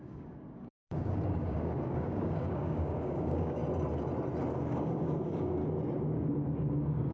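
Blackpool illuminated tram running close past, a steady loud rumble of motors and wheels on the rails with a low hum. It starts abruptly about half a second in and cuts off just before the end.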